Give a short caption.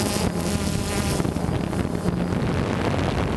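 Multirotor drone's propellers and motors whining steadily, heard from the drone's own microphone.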